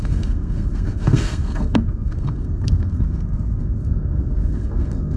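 Steady low rumble of wind and water on the microphone aboard a fishing kayak, with scattered small knocks and clicks and a brief hiss about one and a half seconds in.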